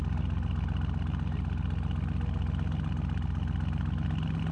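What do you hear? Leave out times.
Lamborghini Urus twin-turbo V8 idling through a loud Capristo aftermarket exhaust, a steady rumble.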